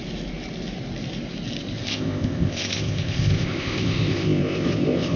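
A motor vehicle engine running nearby, getting steadily louder over the second half. Under it, the faint crunching of wafer being crumbled by hand into powdered bait in a plastic bowl.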